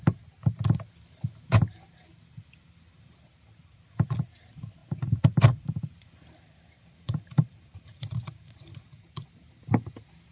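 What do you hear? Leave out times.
Handling noise from a small 12V motor-driven gear oil pump as grease is brushed onto its pinion and gears.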